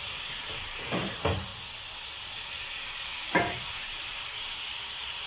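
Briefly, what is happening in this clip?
Diced bell peppers, peas and spring onions sizzling steadily as they fry in a pan. A wooden spatula knocks against the pan now and then as they are stirred.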